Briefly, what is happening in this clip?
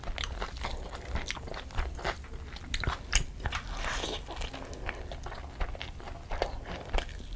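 Close-miked eating: biting and chewing curried chicken and mutton leg meat with rice, with many small irregular clicks and smacks throughout.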